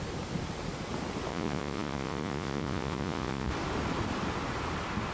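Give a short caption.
Wind blowing over the microphone.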